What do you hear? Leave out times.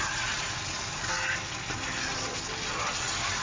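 Potato and capsicum curry in thick tomato masala sizzling in a kadai, stirred with a wooden spoon: a steady frying hiss with a few soft knocks of the spoon against the pan.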